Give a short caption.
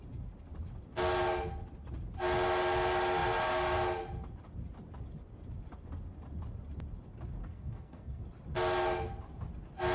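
Steam locomotive running with a steady low rumble.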